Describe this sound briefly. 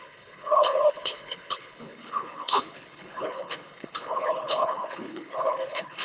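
Sharp, scattered clicks of someone operating a computer, about six in all at irregular intervals.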